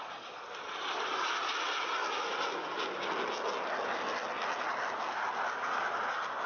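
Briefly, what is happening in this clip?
F-16 Fighting Falcon jet passing in afterburner.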